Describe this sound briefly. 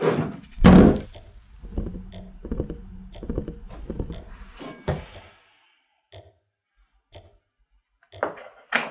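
Breakfast-table sounds: scattered clinks and taps of cutlery on crockery.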